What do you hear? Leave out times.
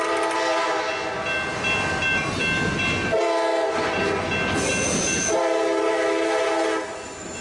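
A railroad crossing bell is ringing as a diesel-hauled freight train approaches. The locomotive's horn sounds five blasts.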